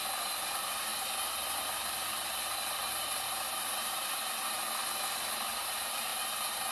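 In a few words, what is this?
treadmill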